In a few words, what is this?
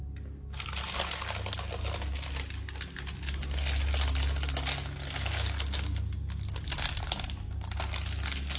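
plastic wrapping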